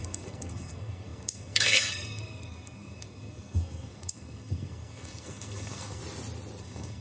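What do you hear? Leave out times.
A steel spoon stirring and scraping raw peanuts around the inside of a stainless steel electric kettle while they dry-roast.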